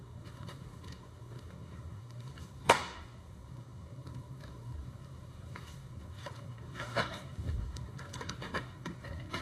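Hard plastic clicks and knocks from a CEE form industrial plug being worked in its waterproof receptacle, with one sharp click about two and a half seconds in and a few lighter ones later.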